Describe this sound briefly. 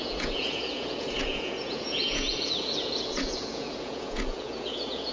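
Birds chirping over a steady outdoor hiss.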